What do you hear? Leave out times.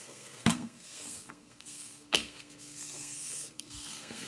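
Handling of plastic fingerpaint squeeze bottles over a foam paper plate: rubbing and squishing as paint is squeezed out, with a few sharp clicks and knocks of bottles and caps.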